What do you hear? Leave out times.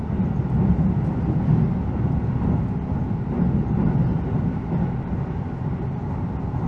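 Keihan electric train running at speed, heard from inside the passenger car.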